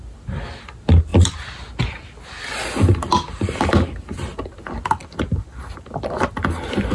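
Someone drinking water from a plastic bottle: scattered clicks and crackles of the plastic and gulps, the sharpest pair about half a second in, with soft breaths between.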